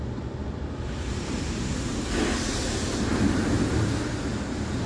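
Automatic carwash water spraying against the car, heard from inside the cabin: a rushing hiss that swells through the middle and then eases, over a steady low rumble.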